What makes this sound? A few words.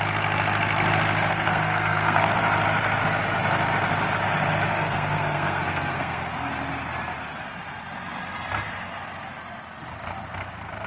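tractor engine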